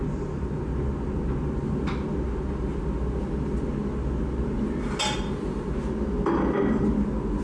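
Kitchenware clattering: a handful of sharp clinks and knocks of dishes and utensils being handled at the counter, over a steady low hum.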